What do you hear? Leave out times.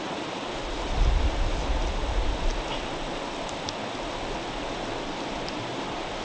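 Shallow stream flowing over stones, a steady rush of water.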